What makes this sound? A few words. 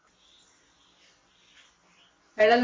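boiling water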